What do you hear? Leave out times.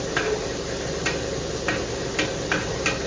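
A hand-held impact tool chipping along the edge of a Takine granite slab: irregular sharp ticks of stone over a steady hum.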